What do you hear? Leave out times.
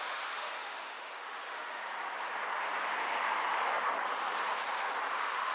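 Road traffic passing close by: tyre and engine noise from three vehicles in turn swells up and fades away.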